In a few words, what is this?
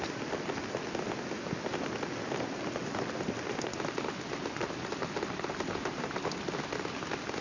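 rain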